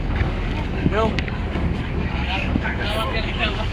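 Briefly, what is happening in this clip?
An outrigger fishing boat's engine running with a steady low drone, wind buffeting the microphone and water washing against the hull.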